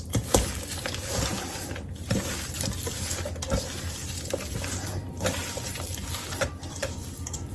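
Hands mixing raw ground meat in a stainless steel bowl: quiet, irregular squishing and patting, with a few light knocks.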